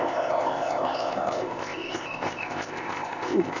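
A large theatre audience cheering and applauding loudly in answer to a call to make noise, with many shouts.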